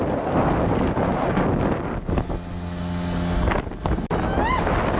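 Small tiller outboard motor on a jon boat running under way, a steady low hum under heavy wind buffeting the microphone.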